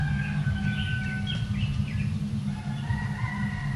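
Birds calling, with thin held notes and short chirps, over a steady low rumble.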